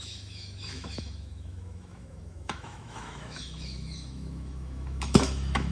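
Light plastic clicks and knocks as a plastic power strip is handled and set into a screen printer's jig, with a low hum underneath. One click about halfway through, then a quick cluster of sharper clicks near the end, while the hum grows louder over the last few seconds.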